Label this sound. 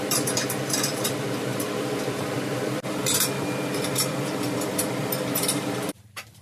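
metal parts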